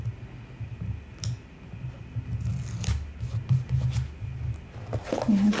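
Paper handling: a planner sticker is rubbed and pressed down onto the page, with light rustling and a couple of sharp clicks, then the pages of the spiral-bound planner are turned. A voice starts speaking near the end.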